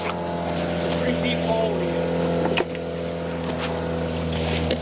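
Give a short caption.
A skiff's outboard motor running under way at a steady pitch.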